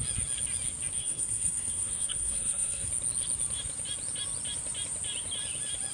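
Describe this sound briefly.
Insects chirping: a steady high-pitched trill runs throughout.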